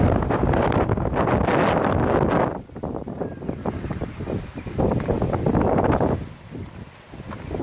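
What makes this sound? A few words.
wind noise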